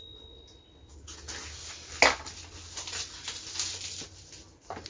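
Product packaging being handled: a small cardboard box opened and a clear plastic bag crinkling as the device is pulled out. There are scattered rustles and a sharp click about two seconds in, and a thin high tone fades away in the first second.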